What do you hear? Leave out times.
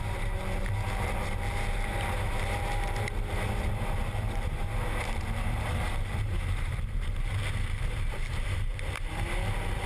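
Turbocharged Toyota 3S-GTE inline-four in a Rav4 under hard acceleration, its pitch climbing several times as it pulls through the revs. Heavy wind buffeting on an outside-mounted microphone and the hiss of tyres throwing water and slush run under it.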